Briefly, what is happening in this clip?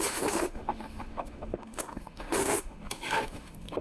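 Close-miked eating.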